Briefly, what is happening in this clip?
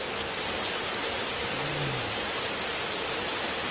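Steady rain falling, an even, unbroken hiss.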